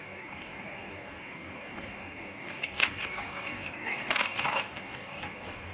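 Thin clear plastic snack tray crinkling and clicking as a wafer roll is pulled out of it: one sharp click a little past halfway, then a short cluster of crackles about a second later.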